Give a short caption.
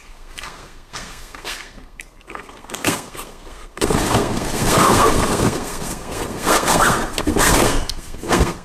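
A tall cardboard shipping box being opened and shaken out, with brown kraft packing paper rustling and crinkling and the box knocking and thumping.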